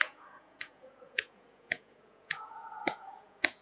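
Sharp single claps keeping a steady beat of just under two a second during a pause between sung lines of a devotional bhajan, with a faint held voice in the background past the middle.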